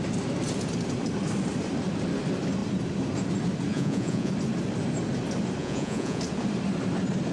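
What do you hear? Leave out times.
A long freight train of covered wagons rolling past.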